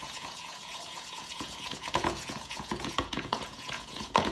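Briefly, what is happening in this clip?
Spoons stirring slime in plastic bowls.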